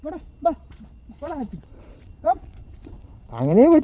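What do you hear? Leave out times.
A young American Staffordshire Terrier whines in several short, high-pitched bursts.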